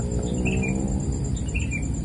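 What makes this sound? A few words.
birds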